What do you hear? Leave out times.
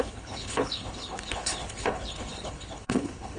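A kitchen knife cuts peeled potatoes into chunks on a wooden chopping board.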